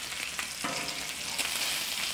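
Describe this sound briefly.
Bacon frying on a Camp Chef steel flat-top griddle: a steady sizzle, broken by a few sharper clicks and scrapes as the strips are turned.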